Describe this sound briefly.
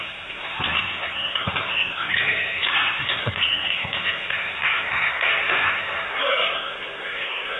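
Badminton doubles rally: rackets strike the shuttlecock in a quick, irregular series of sharp clicks, and shoes squeak in short bursts on the court mat. The sounds are faint.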